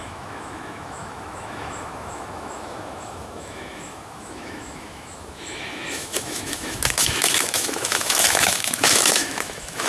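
Dry sticks and brush crackling and snapping as someone pushes through undergrowth, starting about five and a half seconds in and growing loud. Before that it is quiet, with a faint high ticking about three times a second.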